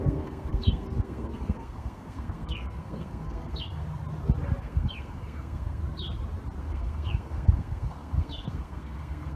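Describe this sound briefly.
Small birds calling outdoors.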